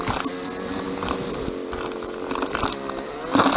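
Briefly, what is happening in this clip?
Motorcycle engine running at a steady pitch while cruising.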